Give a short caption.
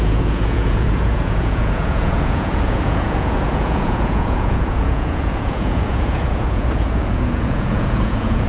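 Wind rumbling on the microphone of a handlebar-mounted camera while cycling, with city road traffic running alongside.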